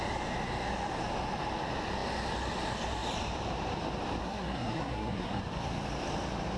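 Steady, loud rumble and hum of go-karts at an indoor karting track.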